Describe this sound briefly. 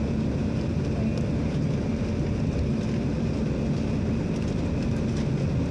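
Steady airliner cabin noise heard from inside the cabin: engine and airflow roar with a faint steady hum, unchanging throughout, as the plane descends toward landing.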